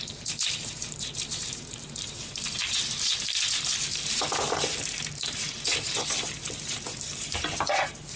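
Papery garlic skins crackling and rustling as cloves are peeled by hand, a steady string of short crinkly snaps.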